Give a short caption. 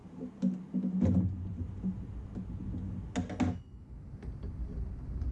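Metal clicks and clacks of a 10 mm wrench and a battery terminal clamp as a battery cable is loosened and pulled off.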